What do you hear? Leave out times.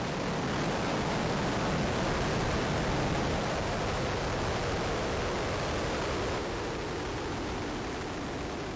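Ares I-X's four-segment solid rocket motor firing as the rocket climbs after liftoff: a steady rushing noise with no distinct tones.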